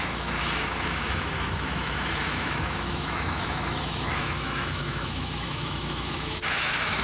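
Pressure washer running steadily while the concrete diesel pad is rinsed, with the spray hissing. About six and a half seconds in, a much louder rushing hiss starts suddenly and lasts about a second and a half.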